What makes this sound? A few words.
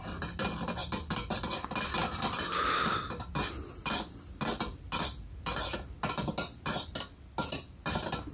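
tin can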